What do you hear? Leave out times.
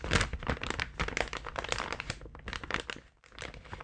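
Irregular crackling and crunching clicks.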